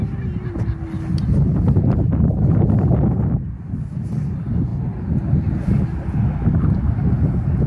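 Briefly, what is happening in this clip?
Wind buffeting the microphone outdoors.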